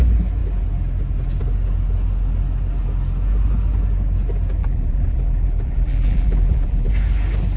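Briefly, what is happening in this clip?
Truck driving slowly along a rough forest trail with a trailer in tow.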